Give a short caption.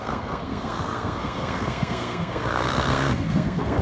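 Off-road engines, a dirt bike or ATV, running and revving.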